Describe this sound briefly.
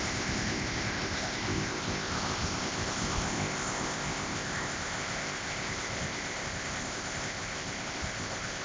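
Waterfall falling with good flow: a steady, even rush of water with no let-up.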